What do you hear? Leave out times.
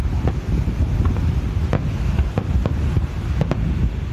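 Aerial firework shells bursting, heard as an irregular scatter of sharp pops and cracks. A steady low rumble of wind on the microphone is the loudest sound throughout.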